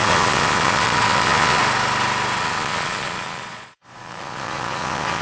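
Engine running steadily at idle, a constant low hum with an even wash of noise over it. It fades out for a moment about three and a half seconds in and comes back.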